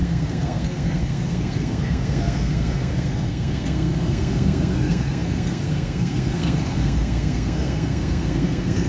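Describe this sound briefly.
Busy road traffic of motorcycles, auto-rickshaws and trucks passing, a steady rumble of engines and tyres.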